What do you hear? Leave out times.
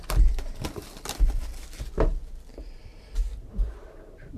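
Hands opening a sealed box of trading cards: wrapping and cardboard crinkling and tearing, with sharp taps and knocks as the box and cards are handled on the table.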